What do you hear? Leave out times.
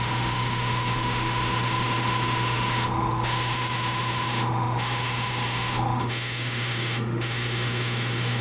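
Gravity-feed airbrush spraying in a steady hiss to put dots of paint on a test card, the air cutting off briefly again and again as the trigger is let go between dots. A steady low hum runs beneath, and a thin tone comes and goes.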